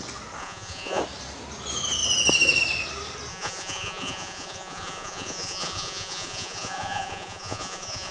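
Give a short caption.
Birds calling in the surrounding trees.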